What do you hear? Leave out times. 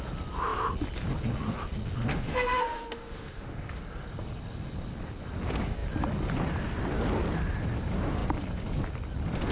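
Wind buffeting a helmet-mounted action camera's microphone while riding a mountain bike fast down a dirt trail, with scattered clicks and rattles from the bike over the ground.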